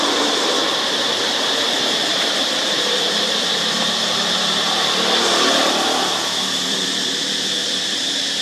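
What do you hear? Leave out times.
Steady high-pitched drone of insects in the forest.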